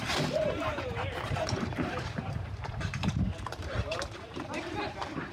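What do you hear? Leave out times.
Ball hockey play.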